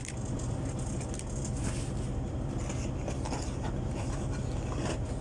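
Rustling and light knocks of a cardboard box and its packaging being handled, with a few sharp clicks, over a steady low hum.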